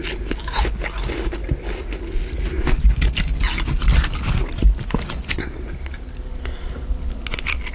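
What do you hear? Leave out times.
Close-miked crunching and chewing of powdery freezer frost in the mouth, an irregular run of small crackling crunches.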